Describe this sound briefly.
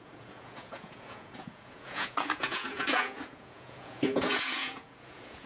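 A spade digging and turning over soil: scraping, gritty strokes in irregular bursts, with clinks of the blade, as wood ash is worked in.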